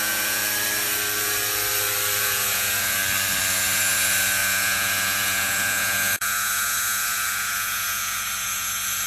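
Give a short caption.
Variable-pitch multicopter flying, its rotors making a steady hum of many tones.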